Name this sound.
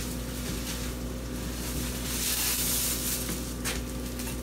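plastic sheet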